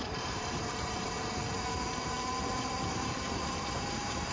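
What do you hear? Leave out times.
2022 Volcon Grunt electric off-road motorcycle under way: the electric drivetrain's whine rises and falls in pitch with speed over a rumble of tyres on dirt and wind.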